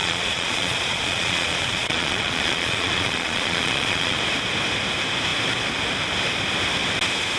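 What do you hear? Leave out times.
Small waterfall pouring over rock and splashing into a pool: a steady, unbroken rush of falling and splashing water.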